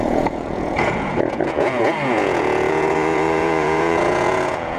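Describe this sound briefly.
1978 Yamaha YZ80's single-cylinder two-stroke engine, heard from the rider's seat while riding, revving up and easing off again and again.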